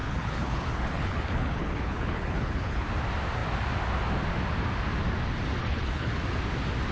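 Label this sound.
wind and surf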